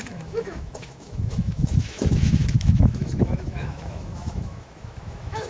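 Wind buffeting the camera microphone: an uneven low rumble, strongest in the middle, with faint voices.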